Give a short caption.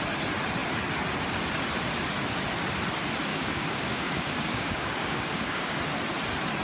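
Waterfall cascades pouring over rock ledges.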